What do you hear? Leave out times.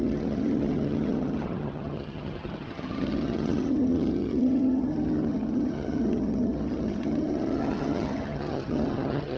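Dirt bike engine revving.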